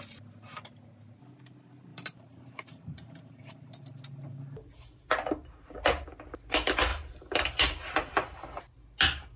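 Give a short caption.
Kitchen dishes and containers being handled and set down on a countertop: a few scattered light knocks.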